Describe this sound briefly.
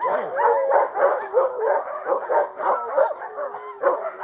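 A hitched team of sled dogs barking, yipping and howling over one another without a break, with high yelps that rise and fall. It is the excited clamour of sled dogs in harness waiting to run.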